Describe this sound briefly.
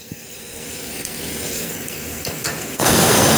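Pneumatic air ratchet with a 14 mm socket running on a bolt.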